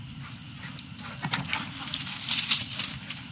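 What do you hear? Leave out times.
Two dogs playing, heard as several short, noisy bursts of dog sounds.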